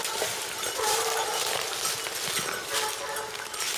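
Porcelaine hounds baying as they trail a hare: about three long, steady-pitched cries, roughly a second or more apart.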